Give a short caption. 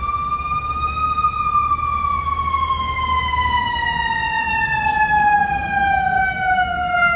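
Fire engine's diesel engine running with a low rumble as it pulls out.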